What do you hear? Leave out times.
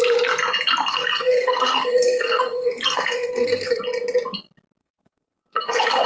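A thin stream of water poured from a plastic bottle into an open metal drink can, trickling and splashing with one steady note ringing from the can.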